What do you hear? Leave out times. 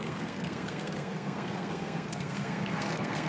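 A crowd of carp churning and gulping at the pond surface, making many small irregular splashes and slurps, over a steady low hum.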